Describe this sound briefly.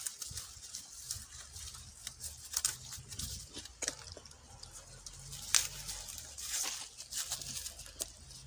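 Dry maize husks tearing and crackling as dried cobs are picked and husked by hand, with many sharp snaps throughout.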